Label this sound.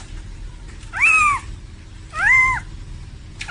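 kitten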